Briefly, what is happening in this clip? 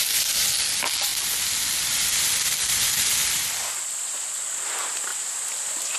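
Marinated meat sizzling and frying in a steel frying pan over a wood campfire, stirred now and then with tongs.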